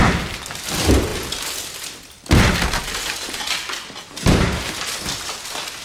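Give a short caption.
A hammer smashing into a plaster ceiling.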